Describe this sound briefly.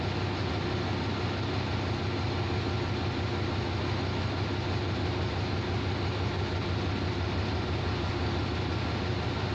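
Diesel locomotive standing at the platform with its engine idling: a steady low drone with a constant hum that does not change.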